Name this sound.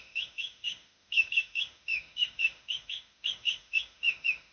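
bird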